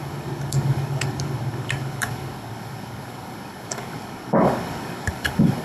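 Scattered light clicks at a computer, about nine in all and irregularly spaced, with one louder, deeper thump about four seconds in.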